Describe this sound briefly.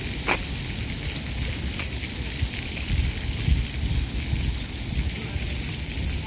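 Outdoor street ambience.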